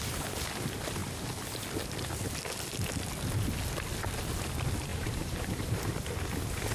Another recording of Amy's sheep. In this recording you can hear us opening and closing the little trailer on the back of the quad bike, with hay for the sheep in it.